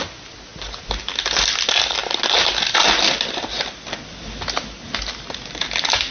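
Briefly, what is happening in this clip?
Foil trading-card packs being torn open one after another.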